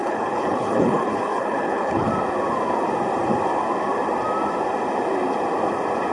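Steady din of city street noise with a distant emergency siren wailing, its pitch sliding slowly down and back up.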